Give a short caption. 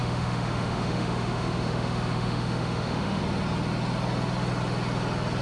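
Riding lawn tractor's engine running steadily.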